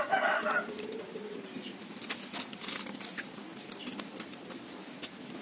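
Irregular small metallic clicks and clinks as the end bracket and brush holders of a Philips HR 2223 blender motor are handled and fitted onto the rewound stator.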